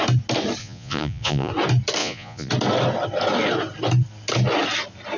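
Fingerboard clacking on a tabletop: a string of sharp clicks as the little board is popped and landed, with its wheels rolling and scraping along the table in between.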